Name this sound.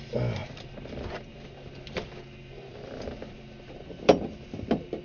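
cockpit handling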